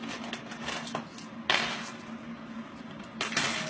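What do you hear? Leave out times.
Light clicks and clatter of kitchen utensils and containers being handled on a countertop.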